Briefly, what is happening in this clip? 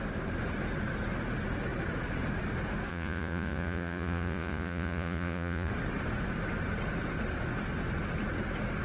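Worn bearing in a Toyota Hilux alternator, off the engine, hissing and grinding as its pulley is turned by hand, with scattered faint high ticks over a steady noise; the bearing is worn and the alternator needs repair.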